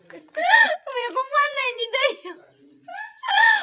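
A woman's high-pitched voice in several drawn-out, pitch-bending utterances, with a short pause about three seconds in.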